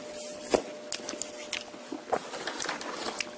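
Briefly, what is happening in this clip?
Close-miked chewing with irregular loud crunches, typical of biting into and chewing tortilla chips, over a faint steady hum.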